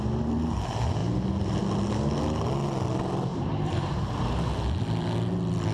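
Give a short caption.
Demolition derby car engine revving up and down again and again, loud and close, with other derby car engines running around it and a few knocks of metal.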